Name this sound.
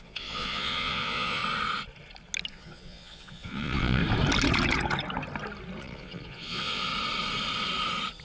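scuba regulator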